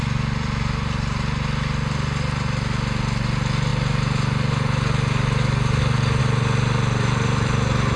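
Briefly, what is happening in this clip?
Petrol engine of a walk-behind motor-cultivator running steadily while it pulls a plough through the soil.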